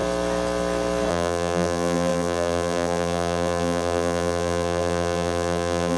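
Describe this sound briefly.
Steady electrical mains hum with many evenly spaced overtones, unchanging, over faint background hiss.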